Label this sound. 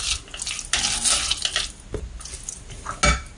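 spatula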